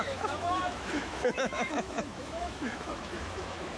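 Voices of several nearby people talking in a crowded market aisle, over a steady background hiss.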